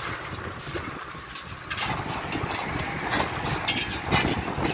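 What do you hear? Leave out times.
Wind and road noise from riding a road bicycle in traffic.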